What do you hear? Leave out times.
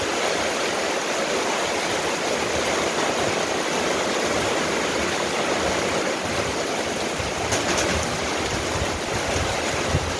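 Steady heavy rain pouring down, an even, unbroken hiss of water.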